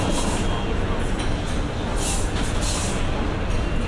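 Airport terminal cafe ambience: a steady low rumble with indistinct background voices and a few short bursts of high hiss.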